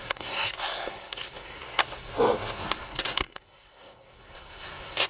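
Footsteps crunching in snow mixed with rustling and clicking from the handheld camera, irregular, going quieter past the middle and ending on a sharp click.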